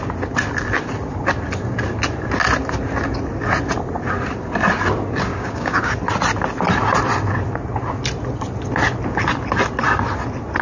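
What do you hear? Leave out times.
Close-up chewing and biting of rice and fried pork chop, with frequent sharp clicks and scrapes of a metal spoon against the lunch box and its lid.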